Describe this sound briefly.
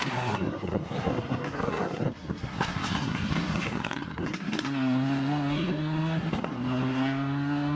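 Rally cars driven flat out on a tarmac stage, one after another, engines revving hard with the pitch climbing in steps through quick gear changes.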